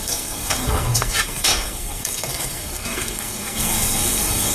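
Perforated steel spoon scooping raw prawns out of water in a clay pot and onto a steel plate: a handful of light clinks and knocks, the sharpest about one and a half seconds in.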